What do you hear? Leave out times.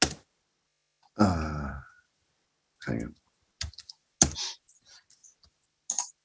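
A few isolated keystrokes on a computer keyboard.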